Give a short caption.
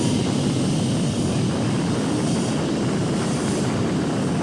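Steady drone of a motorcycle being ridden along a rough stone-and-gravel road, heard from on board, with engine and road noise blended into one even rush.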